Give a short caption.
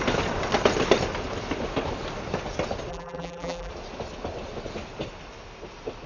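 Wheels of a narrow-gauge passenger train clicking and clattering over rail joints, fading steadily as the train rolls away.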